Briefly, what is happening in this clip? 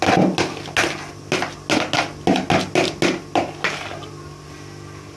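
A metal spatula knocking against the rim of a plastic mixing bowl to shake off whipped cream.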